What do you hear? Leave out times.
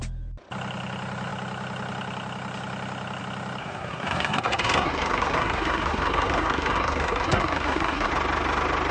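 Tractor engine idling steadily.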